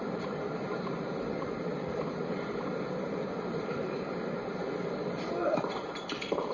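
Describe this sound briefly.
Television tennis broadcast sound picked up from the TV's speaker.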